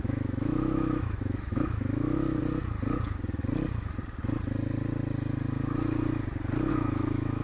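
Crossfire RM250 dirt bike's single-cylinder engine running at low revs while ridden slowly over a rutted, muddy track. The engine note dips and picks up several times in the first half, then runs steadily.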